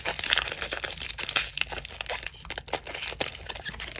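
Foil wrapper of a Panini Prizm football trading-card pack being torn open and peeled back by hand, with dense, irregular crinkling and crackling of the foil.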